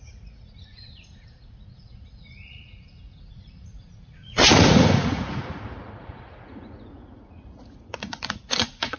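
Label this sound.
rifle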